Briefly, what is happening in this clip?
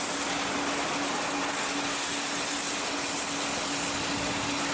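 Techduc BL1-H brake lathe running with a disc rotor mounted: a steady hum under a constant hiss.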